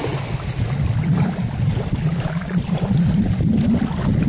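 Wind buffeting the microphone: an uneven, gusty low rumble that grows stronger toward the end.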